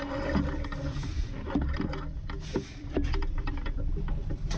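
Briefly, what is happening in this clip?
Rescue rigging clicking and creaking as webbing straps and rope pay out to lower a rescuer down a deep well, with irregular clicks and knocks over a steady low hum.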